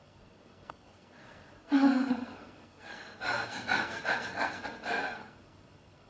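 A woman's sharp gasp about one and a half seconds in, followed by a couple of seconds of quick, pulsing breaths with a thin whine running through them, about five pulses a second.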